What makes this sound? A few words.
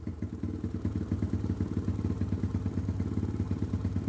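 motorcycle engine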